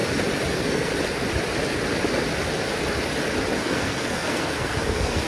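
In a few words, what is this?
rushing noise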